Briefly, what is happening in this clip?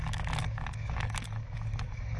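A gravel bicycle rolling over a packed gravel road: a loud, steady low rumble of tyres and wind on a bike-mounted camera's microphone, with constant small clicks and rattles from the gravel and the bike.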